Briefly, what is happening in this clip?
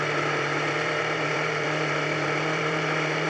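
Motorcycle engine running steadily at cruising speed, heard from on the bike with road and wind noise.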